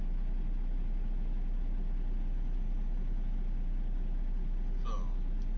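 Semi truck's diesel engine idling steadily, a constant low drone heard from inside the cab.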